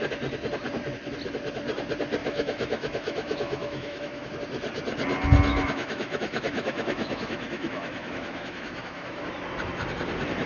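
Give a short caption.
Colored pencil rubbed rapidly back and forth on paper, shading with a steady scratchy rhythm of quick strokes.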